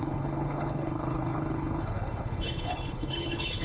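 Street traffic with a motorcycle engine running and rumbling wind and road noise; a steady engine hum stops about halfway through. A shrill high tone sounds twice in the last second and a half.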